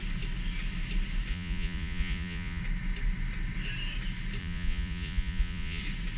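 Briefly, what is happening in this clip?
Heavy truck engine idling steadily, a low, even rumble.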